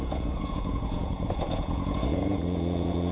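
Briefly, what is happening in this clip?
Honda CBR 600 F3 inline-four engine accelerating under heavy wind rush.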